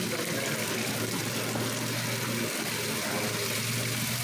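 Raw chicken pieces frying in a little hot oil in a nonstick pan: a steady, quiet sizzle.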